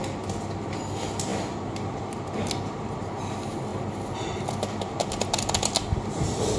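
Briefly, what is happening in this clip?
Small plastic packet crinkling and clicking as it is handled.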